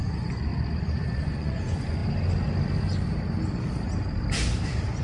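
Outdoor riverbank ambience: a steady high insect drone over a low rumble of wind and water, with a short burst of rustling noise about four and a half seconds in.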